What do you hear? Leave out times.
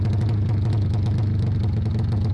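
A drag-racing motorcycle launches and accelerates away hard.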